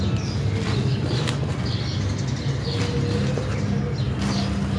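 Rustling and scraping of loose potting mix as it is scooped by hand out of a plastic pot and tipped back into a plastic sack, with the sack's plastic crinkling.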